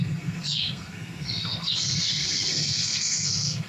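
Small birds chirping: a few short, high chirps, then a longer run of chatter about halfway through, over a steady low hum.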